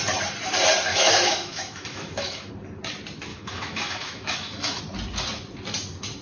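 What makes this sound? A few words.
pasta packet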